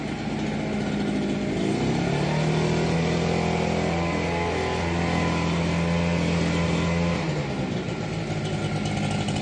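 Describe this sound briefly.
Engine of a Wright Stander stand-on zero-turn mower running.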